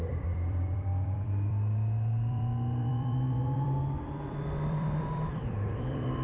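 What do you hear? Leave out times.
Yamaha FJR1300AE's inline-four engine pulling under acceleration.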